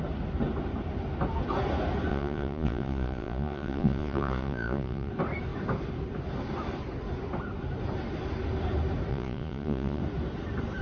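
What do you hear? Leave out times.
Electric passenger train running, heard from inside the carriage: a steady rumble of wheels on rails, with a few sharp clicks and scattered brief high squeals from the wheels.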